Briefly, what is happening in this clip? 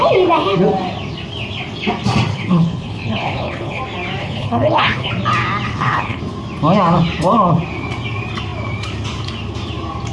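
Domestic chickens clucking and calling.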